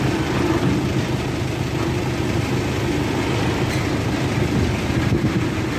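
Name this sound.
truck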